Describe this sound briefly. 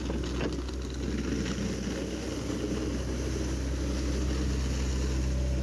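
Wille 455 compact loader's diesel engine running steadily while its front-mounted Vila 202 rotary brush sweeper scrubs grit off an asphalt path, a hissing scrape over the engine note.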